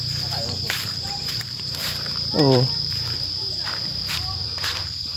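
Insects keeping up a steady high-pitched drone, with a few scattered rustling steps through grass and a short vocal sound falling in pitch about two and a half seconds in.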